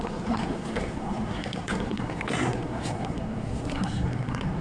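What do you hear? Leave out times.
Crinkling and rustling of food being handled, with scattered sharp clicks and light knocks over a steady low hum.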